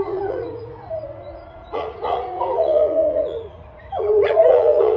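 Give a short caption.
Several canines howling together in overlapping long, wavering howls at different pitches, coming in waves.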